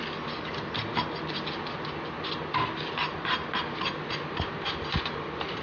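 Steel spoon pressing and scraping over a thick cashew barfi mixture in a butter-paper-lined steel tray, smoothing it flat, with scattered light clicks and taps where the spoon knocks the tray. The sharpest click is right at the start, with another a little under halfway through.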